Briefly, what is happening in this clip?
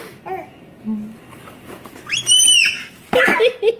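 Baby babbling in short high-pitched vocal sounds.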